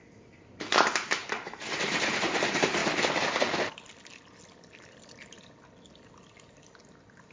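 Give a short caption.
A brief clattering rattle.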